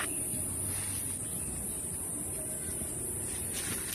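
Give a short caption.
Steady high-pitched drone of insects, with faint scattered rustles like footsteps on dry leaves.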